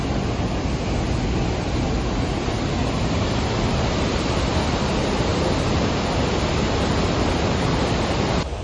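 Athabasca Falls, a large waterfall, pouring with a loud, steady rush of water. The sound cuts off abruptly about eight and a half seconds in.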